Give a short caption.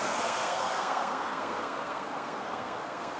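City street traffic noise: a steady hum of passing cars on a wide avenue.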